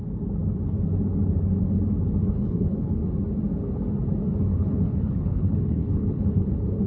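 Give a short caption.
Sikorsky S-64 Aircrane heavy-lift helicopter hovering.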